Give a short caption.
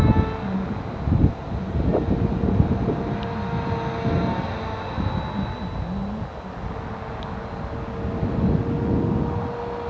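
450-size electric RC helicopter in flight: a steady whine from the motor and rotors that dips and recovers slightly in pitch a few times as it manoeuvres. Gusty wind noise on the microphone runs underneath.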